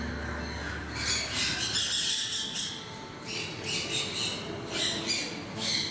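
Shoebill clattering its bill: several short bouts of rapid rattling, each a second or less, with short gaps between them.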